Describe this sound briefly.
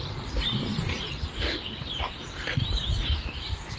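Small birds chirping and calling.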